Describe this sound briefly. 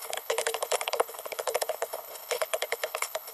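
Garden hoe working loose soil: a run of small, irregular clicks and ticks as the blade scrapes and chops through the earth.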